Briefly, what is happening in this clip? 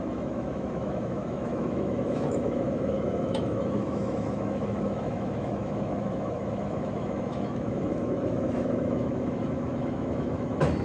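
Monarch 612 tool room lathe running under power, its spindle turning the four-jaw chuck: a steady hum from the headstock gearing and drive.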